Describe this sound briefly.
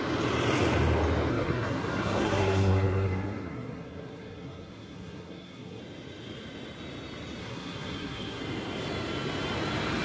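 Road traffic.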